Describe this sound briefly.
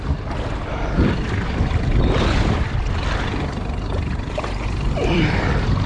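Wind buffeting the microphone over a steady low rumble and sea noise on a small boat.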